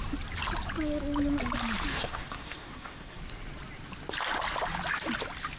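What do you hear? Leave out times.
Shallow muddy water splashing and sloshing as bare feet wade through it and a hand net and basin are scooped and dragged through the water.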